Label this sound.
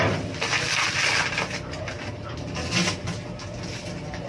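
metal parts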